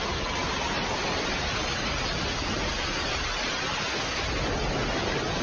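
Steady rain, a dense even hiss with a low rumbling undertone and no breaks.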